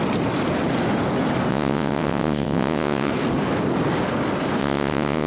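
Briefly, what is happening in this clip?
Steady rushing noise of a mountain bike descending a dirt trail at speed: wind on the camera's microphone mixed with knobby tyres rolling over hard-packed dirt.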